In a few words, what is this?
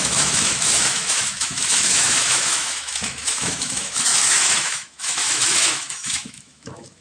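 plastic wrap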